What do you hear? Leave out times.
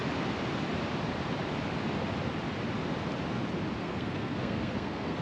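Water of the Niagara River rushing over and above the American Falls: a steady, even rush with no breaks.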